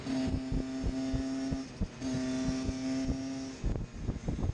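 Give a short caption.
Small two-stroke dirt-bike engine at high revs under way, heard from the rider's seat: a high, nearly level engine note that cuts out and comes back briefly about half a dozen times as the throttle is eased or gears change. Wind rushes over the microphone throughout.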